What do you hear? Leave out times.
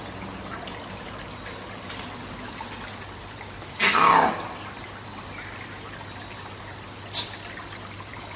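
Monkey screams.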